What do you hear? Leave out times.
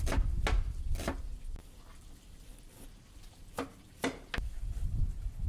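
Knife chopping food on a cutting board.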